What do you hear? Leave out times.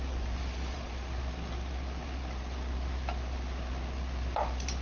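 A screwdriver working the screws of a ceiling fan motor's metal end cover gives sharp metallic clicks.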